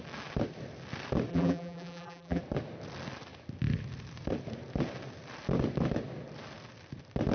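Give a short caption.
Aerial fireworks display.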